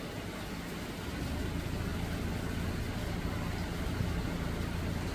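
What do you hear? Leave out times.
Steady heavy typhoon rain falling on leaves.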